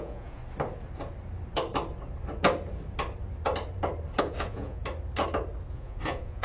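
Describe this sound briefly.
Irregular metallic clicks and clinks of a hand wrench working the nuts off a wheelbarrow's axle brackets.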